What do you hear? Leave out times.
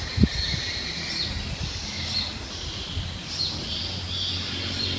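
Swiftlets twittering at a swiftlet nest house.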